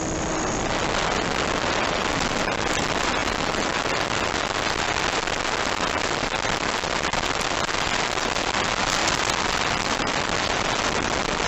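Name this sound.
model airplane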